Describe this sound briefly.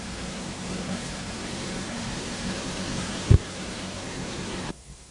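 Steady hiss with a low hum from blank videotape playing after the recording ends.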